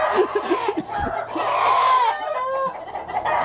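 Native-breed (nati koli) chickens clucking and squawking, many overlapping calls with a louder drawn-out call about one and a half seconds in. It is a call the keeper says cross-bred birds cannot make.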